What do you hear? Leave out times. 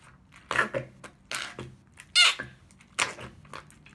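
Fart putty being pushed down into its small plastic tub with a finger, giving a string of short fart noises at uneven intervals.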